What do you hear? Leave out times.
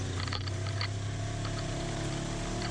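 Polaris RZR 900S side-by-side's twin-cylinder engine running on the throttle as it drives a dirt trail, its pitch rising and falling with speed, heard from inside the open cab.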